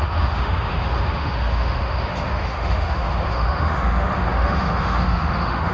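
Steady hum of motorway traffic, a low rumble with a hiss of tyres over it, and faint insects chirring high above.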